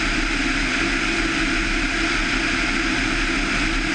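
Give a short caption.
Van's RV-7's 200 hp Lycoming IO-360 four-cylinder engine and propeller droning steadily in level cruise flight.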